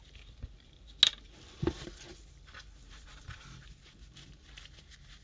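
Small handling noises from an oil jug and a cloth in gloved hands: a sharp plastic click about a second in, a dull knock just after, then faint rustling and dabbing as the cloth is wetted with neatsfoot oil.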